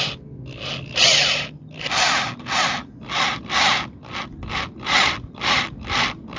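Short rasping strokes on wood, evenly repeated at about two a second.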